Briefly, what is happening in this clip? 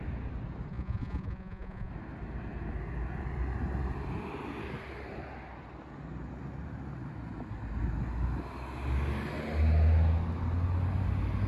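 Outdoor city traffic noise, with several vehicles passing one after another.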